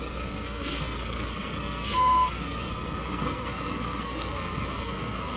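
Tri-axle dump truck's diesel engine running steadily as it backs up, with one short reversing-alarm beep about two seconds in and a few brief hisses.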